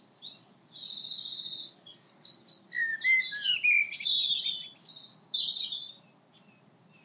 Soundscapes > Nature
An recording from RSPB Langford Lowfields. Edited using RX11.